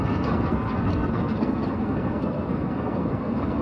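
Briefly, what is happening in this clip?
Automatic car wash heard from inside the vehicle's cab.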